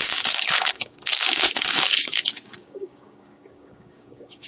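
A foil trading-card pack being torn open, its wrapper crackling in two loud spells over the first two and a half seconds, then a few faint ticks as the cards are handled.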